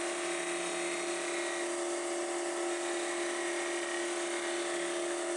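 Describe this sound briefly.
Grizzly G0733 wood lathe running steadily at about 2,100 RPM, its motor giving a steady whine, while a turning tool scrapes against the spinning cedar sphere.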